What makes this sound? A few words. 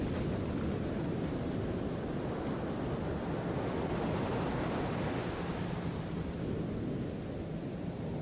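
ocean waves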